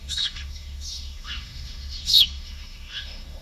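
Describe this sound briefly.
A run of bird recordings.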